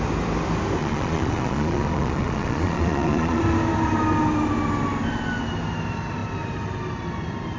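Electric multiple unit train moving away along the platform, with a rumble of wheels on rail and a whining tone from its motors that slowly falls in pitch. It fades from about halfway through.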